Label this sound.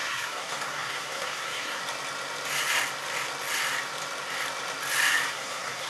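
wood lathe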